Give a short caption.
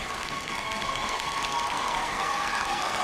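An audience applauding at length, with many voices shouting and whooping through the clapping.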